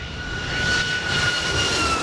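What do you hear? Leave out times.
Boeing 757 jet engines passing low overhead on final approach. The engine whine and rushing jet noise grow steadily louder.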